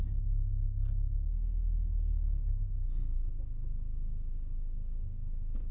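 Honda Civic EP3 hatchback's four-cylinder engine running at low speed, heard inside the cabin as a steady low rumble while the car creeps along, with a couple of faint clicks.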